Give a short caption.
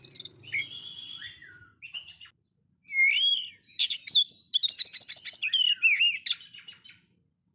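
Oriental magpie-robin (kacer) singing loud phrases of quick varied whistles, trills and fast rattling notes, with short pauses between the phrases.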